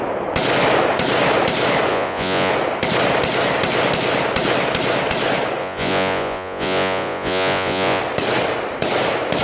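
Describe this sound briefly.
WASR-10 AK-pattern rifle in 7.62×39 firing a long string of about thirty shots.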